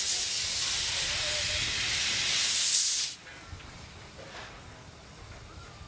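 C56 160 steam locomotive moving off with its cylinder drain cocks open, blowing a loud, steady hiss of steam. The hiss swells about two and a half seconds in, then cuts off suddenly, leaving a much quieter background.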